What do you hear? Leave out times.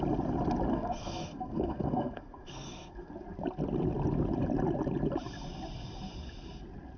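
Scuba diver breathing through a regulator underwater.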